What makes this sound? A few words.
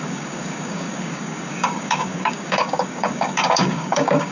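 handling knocks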